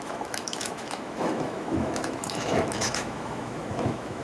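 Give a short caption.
Small handling noises from a rebuilt lithium-ion battery pack with plastic cell holders being moved about: scattered light clicks and taps.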